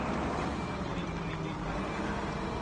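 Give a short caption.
Diesel engine of a Kato 25-ton rough terrain crane running steadily with a low, even hum, with faint short high beeps now and then.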